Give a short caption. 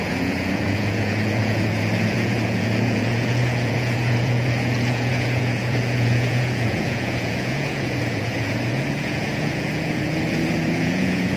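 Boat engine running, its drone wavering up and down in pitch, over a steady rush of wind and water.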